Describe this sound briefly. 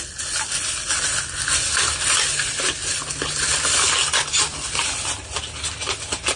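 Packaging rustling and crinkling as an item is unwrapped by hand.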